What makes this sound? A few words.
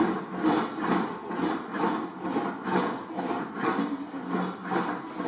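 English wheel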